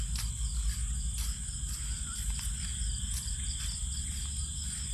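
Crickets trilling steadily in the dark over a constant low rumble on the microphone.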